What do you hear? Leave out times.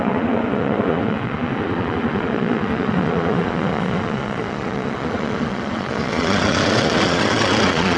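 Passing road traffic.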